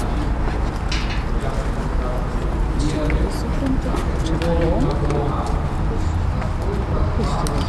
Independence Place, Minsk, Belarus, at the church
2 August